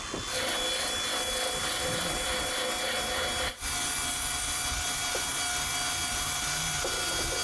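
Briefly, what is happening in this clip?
Handheld power grinder running against carbon-fibre composite, a steady high whine over coarse grinding noise.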